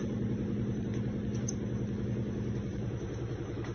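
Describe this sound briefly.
A steady low machine hum made of several even pitches.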